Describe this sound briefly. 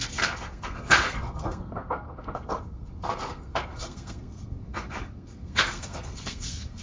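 Irregular knocks, clicks and scrapes of a welded steel shelving unit's parts being handled and fitted into the frame.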